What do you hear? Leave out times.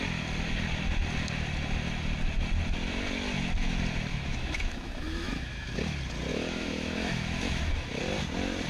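Enduro motorcycle engine riding off-road, its revs rising and falling again and again, with scattered clattering knocks from the bike over rough ground.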